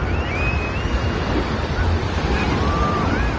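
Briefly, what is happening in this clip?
Shallow sea surf washing in over a sandy beach, a steady rushing noise, with faint high calls gliding up and down now and then.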